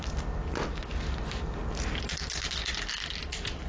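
Astrology dice rattled in cupped hands: a sharp click, then a run of rapid clicking and rattling as they are shaken.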